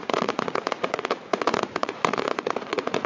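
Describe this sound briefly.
Finale barrage of aerial fireworks shells: many bangs in quick succession, overlapping without a break.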